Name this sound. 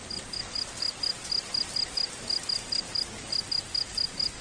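cricket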